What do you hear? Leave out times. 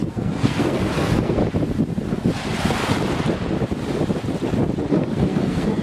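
Wind buffeting the microphone over the wash of waves aboard a sailboat under way in a fresh breeze.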